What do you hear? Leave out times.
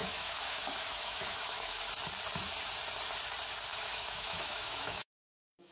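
Chopped leeks and onions sizzling in oil in a nonstick frying pan, stirred with a wooden spatula that gives frequent light knocks and scrapes against the pan.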